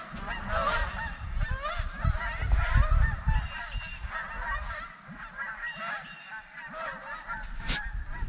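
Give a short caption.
A large flock of geese flying over in V-formations, honking constantly with many overlapping calls.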